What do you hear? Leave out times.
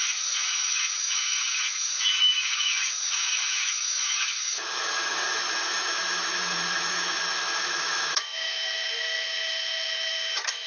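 Metal lathe running and cutting steel, the tool turning and thread-cutting a steel tube: a steady gear and motor whine with the scrape of the cut.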